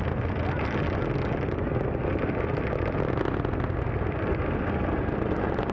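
Falcon 9 rocket's nine Merlin engines heard from miles away after liftoff: a loud, steady, deep rumble with crackle.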